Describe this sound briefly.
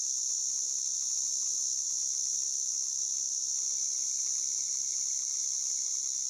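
White drummer cicada (Arunta perulata) calling: a continuous, steady, high-pitched buzz with no breaks or changes in pitch.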